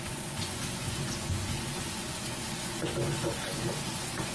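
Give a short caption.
Diced onions sizzling steadily in a frying pan, stirred with a wooden spatula. A few short knocks of the spatula against the pan.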